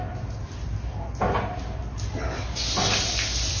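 Water from the shower mixer's spout outlet, starting about three seconds in as a steady hiss once the flow is switched from the overhead shower to the spout.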